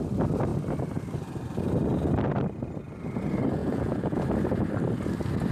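Wind buffeting the microphone of a camera on a moving vehicle, mixed with motorcycle engine noise; the rumble swells and dips unevenly.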